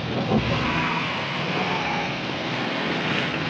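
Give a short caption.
Strong wind and rough sea around a sailing yacht: a dense, steady rush of wind and breaking water that shifts abruptly a few times.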